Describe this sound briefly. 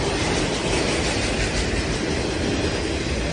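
Freight train of autorack cars rolling past, its steel wheels on the rails making a steady rumble.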